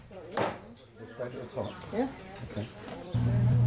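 Hammer driving nails into timber wall framing: two sharp blows about half a second apart at the start, then faint voices.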